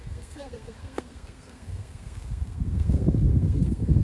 Sound effects > Human sounds and actions
9 Boulevard Montrose
Urban noise, caused by traffic and human activity, disrupts daily life and affects both residents and local wildlife. It reduces the overall sense of peace in the environment.
Marseille, Urbanisation